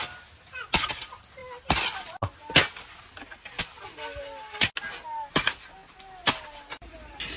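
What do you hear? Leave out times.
Hand shovel and hoe digging sand and soil and tipping it into a plastic bucket.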